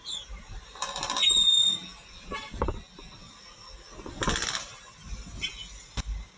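Street traffic and engine noise heard from a motor scooter riding in city traffic, with two short loud hissing bursts, about one and four and a half seconds in, and a brief high squeal with the first.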